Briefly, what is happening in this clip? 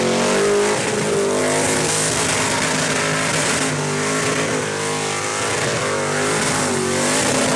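Supercharged, alcohol-injected engine of a Holden Gemini held at high revs through a burnout, the revs wavering up and down continually, over the loud noise of the spinning rear tyres.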